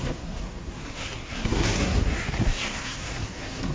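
Mercerised cotton saree rustling as it is unfolded and spread out by hand: a few soft swishes of cloth.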